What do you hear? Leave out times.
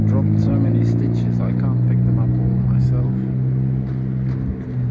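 A motor vehicle's engine running close by with a steady low drone.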